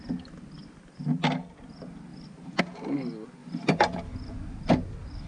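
Beer pouring from an aluminium can into a glass, then about four sharp clinks as the glass and can are set down on a glass tabletop. Crickets chirp steadily underneath, about two chirps a second.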